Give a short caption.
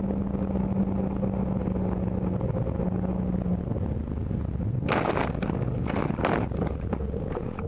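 Jet ski engine running at speed with wind buffeting the microphone.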